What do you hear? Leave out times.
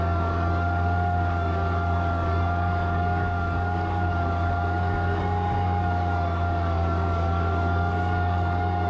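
Oliver 77 tractor's six-cylinder engine running steadily under load, pulling a plow through the ground, with a steady high whine above the low engine hum.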